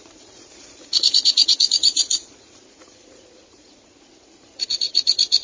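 Nestlings begging at the nest: two bursts of rapid, high-pitched chirps, about ten a second, one starting half a second in and one near the end.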